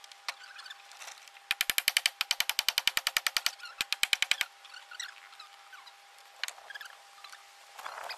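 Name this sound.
construction work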